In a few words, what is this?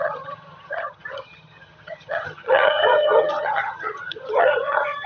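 animal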